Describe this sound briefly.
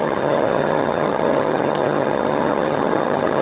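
Steady road and tyre noise heard from inside a car cruising at highway speed, with a faint high steady tone running under it.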